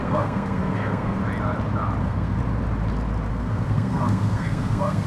Canyon Park, Boulder, CO, USA - Roadside Chillin